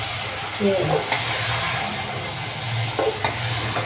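Vegetables sizzling as they are fried and stirred in a metal pot, a steady hiss with a few light clicks and scrapes of a metal spoon against the pot.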